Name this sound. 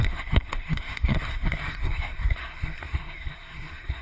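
wind noise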